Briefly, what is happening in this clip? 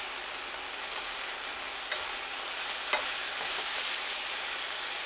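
Chicken pieces frying in olive oil in a frying pan, a steady sizzle, as they are stirred and turned with tongs that click lightly against the pan a couple of times.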